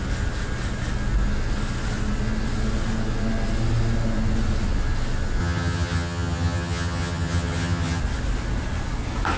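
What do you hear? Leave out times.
Electric hair clippers buzzing steadily as they shave a scalp down close to the skin.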